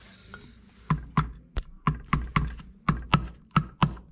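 About a dozen sharp metal taps and clinks, roughly three a second, beginning about a second in: hand tools working on a dirt bike's two-stroke engine clutch during teardown.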